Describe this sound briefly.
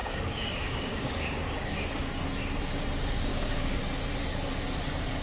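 Small three-tier rock waterfall splashing and trickling steadily into a koi pond.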